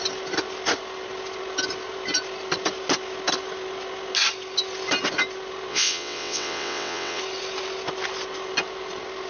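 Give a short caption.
Steel box-section offcuts knocked and set down on a steel workbench: scattered clanks and taps.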